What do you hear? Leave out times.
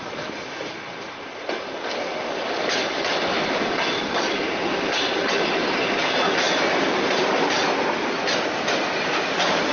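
ED2T electric multiple unit running past along the platform.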